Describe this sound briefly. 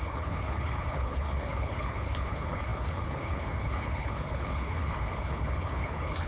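Steady low rumble of a VIA Rail passenger coach running at speed, heard from inside the car.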